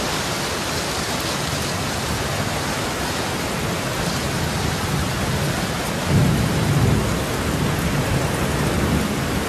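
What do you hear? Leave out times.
Steady rain falling, an even hiss.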